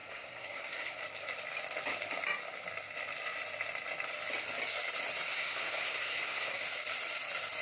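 Onions and freshly added chopped tomatoes sizzling in hot oil in a clay pot, stirred with a wooden spatula. The spatula knocks against the pot a few times a little over one and a half seconds in, and the sizzle grows louder about four and a half seconds in.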